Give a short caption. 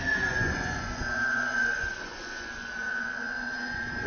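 Twin electric motors and propellers of a Twinstar radio-controlled model plane whining steadily in flight, the pitch wavering a little with throttle. Low, rumbling wind noise on the microphone comes and goes several times.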